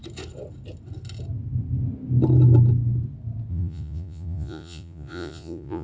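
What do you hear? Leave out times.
Granular aquarium soil being added by hand into a small glass tank.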